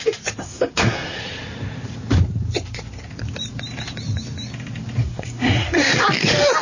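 A man's helpless laughter in short gasping bursts, a lull, then high-pitched squealing laughs that rise and fall near the end. A sharp knock about two seconds in.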